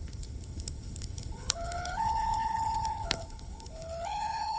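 Wood fire crackling in a small twig stove, with scattered sharp pops. About a second in, a clear whistle-like tone starts, holding a lower note and then stepping up to a higher one. It comes again near the end, and all the sound fades out at the very end.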